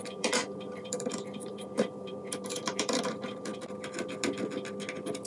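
Small screwdriver driving M3 screws through a robot chassis plate into standoffs: faint ticks and scrapes of the screws and hardware, with two sharper clicks about half a second and two seconds in.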